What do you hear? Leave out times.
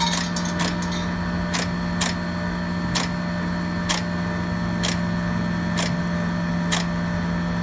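Pro-Cut on-car brake lathe running with a steady hum.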